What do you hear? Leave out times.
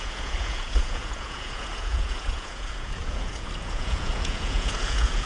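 Wind buffeting the microphone over water rushing and splashing past a windsurf raceboard under sail in choppy water.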